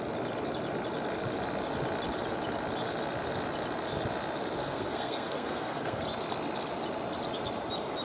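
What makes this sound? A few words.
birds, train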